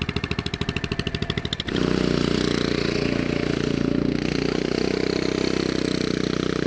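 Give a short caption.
Turbocharged, fuel-injected Predator 420cc single-cylinder engine on a go-kart running under load as the kart is driven, its pitch rising and falling with the throttle.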